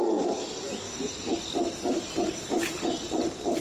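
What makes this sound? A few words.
animal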